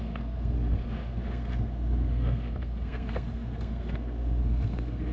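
A steady low mechanical hum, with a few faint scattered clicks.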